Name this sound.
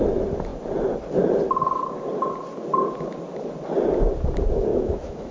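hiker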